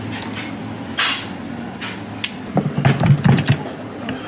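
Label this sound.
metal parts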